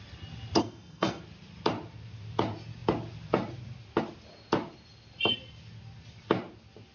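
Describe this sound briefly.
A heavy Chinese cleaver chopping raw chicken into small pieces on a wooden log block: about a dozen sharp chops at uneven intervals, some in quick pairs.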